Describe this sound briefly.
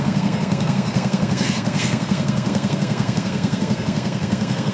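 Small boat engine running steadily with a fast, even low drone.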